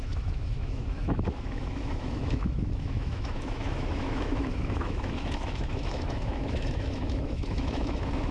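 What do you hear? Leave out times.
Wind buffeting a helmet-mounted camera on a downhill mountain bike descent, over the rumble of the tyres on a dirt trail and frequent rattles and knocks from the bike on rough ground.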